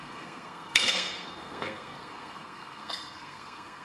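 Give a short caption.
Steel parts of a pad printing machine knocking and clinking together as they are handled and lifted off by hand: about half a dozen separate knocks.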